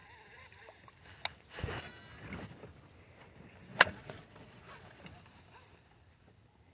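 A fishing cast with rod and reel: a sharp click about a second in, a brief swish as the line goes out, then a louder sharp click from the reel a couple of seconds later. Light handling noise runs around them.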